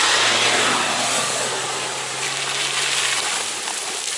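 Dacia Duster driving past close by on a muddy dirt track, its engine and tyres in the mud loudest in the first second and then fading as it pulls away, over a steady low engine hum.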